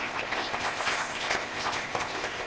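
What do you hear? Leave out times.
A large congregation applauding.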